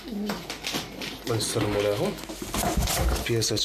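Domestic pigeons cooing, low repeated calls that swell and bend in pitch, inside a cardboard box. A few sharp knocks from the box being handled come about three seconds in.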